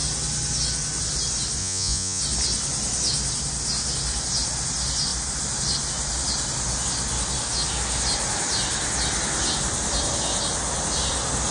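Insects calling: a steady high buzz with short high chirps repeating about twice a second, over a steady low rumble.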